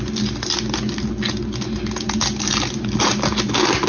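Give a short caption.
A trading-card pack wrapper being torn open and crinkled by hand.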